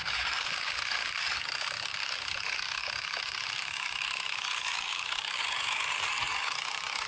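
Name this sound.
RC toy truck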